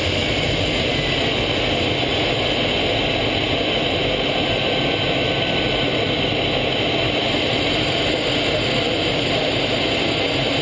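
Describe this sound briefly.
Steady, loud engine and airflow noise of a small aircraft in flight, heard from inside the cockpit, with a faint steady whine over it.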